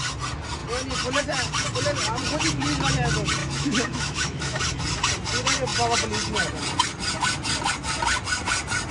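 Hacksaw cutting through a steel motorcycle exhaust pipe in a vise, in quick even strokes of about four a second. The strokes stop just before the end. The silencer is being cut off to make a straight pipe.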